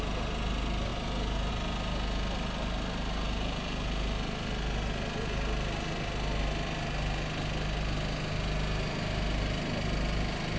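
Heavy-haul transport's engine running steadily with a deep low rumble as a multi-axle modular trailer carrying an oversize steel column rolls slowly past.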